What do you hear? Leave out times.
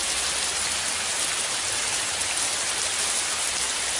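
Steady rain: a dense, even hiss made of countless small drop hits, with a faint low rumble coming and going underneath.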